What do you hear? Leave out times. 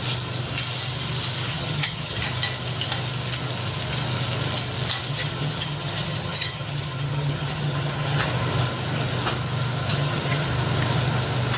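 Food frying on a teppanyaki iron griddle: a steady sizzling hiss over a steady low hum, with scattered sharp clicks throughout.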